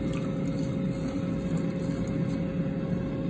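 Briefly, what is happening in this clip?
Rice being swished and rubbed by hand in water in a rice cooker's inner pot, with small splashes and drips. Underneath runs a steady low hum with a faint constant tone.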